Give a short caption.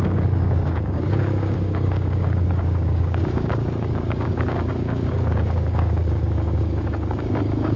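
Motorcycle engine running under way, heard from on board the bike.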